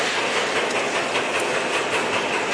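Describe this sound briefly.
Automatic wet-wipes folding and packaging line running, with a steady, rhythmic mechanical clatter from its moving parts.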